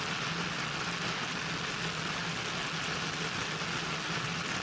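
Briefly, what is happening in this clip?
Cessna 172N's piston engine and propeller running steadily in level flight, heard from a camera mounted outside the aircraft, with a heavy, even rush of wind over it.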